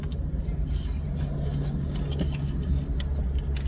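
Steady low hum of a car engine idling, heard from inside the closed cabin, with a few faint ticks over it.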